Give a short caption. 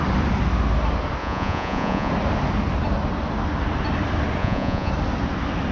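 Road traffic on a multi-lane street.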